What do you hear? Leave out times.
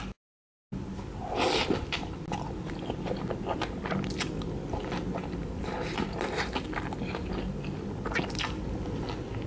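Close-miked biting and chewing of an oblong chicken cheese burger on a soft bun with slaw and sauce.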